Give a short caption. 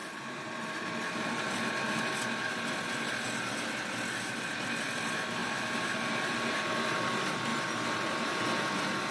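Wire buckle-making machine running: a steady mechanical hum and whir with scattered clicks as wire feeds through its straightener.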